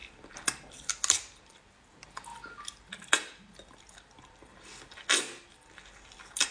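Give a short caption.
Close-up eating of crab: biting and chewing through crab shell and meat in irregular sharp crunches and cracks.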